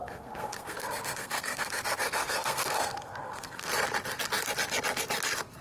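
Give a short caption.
Hands rubbing and scraping in quick, irregular strokes, working at the black salt beside the bowl.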